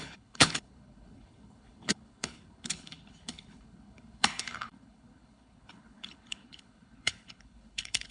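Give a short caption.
Irregular sharp plastic clicks and clacks of a mechanical keyboard being handled as a wire keycap puller pulls a keycap off.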